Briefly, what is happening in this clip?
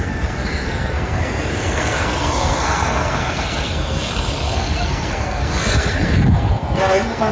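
Wind buffeting the microphone over a steady outdoor hiss.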